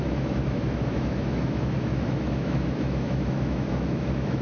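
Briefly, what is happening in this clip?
Avro Shackleton's Rolls-Royce Griffon V12 piston engines running on a ground run, turning contra-rotating propellers with a steady hum.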